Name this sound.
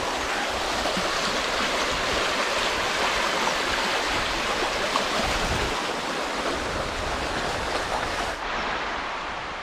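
stream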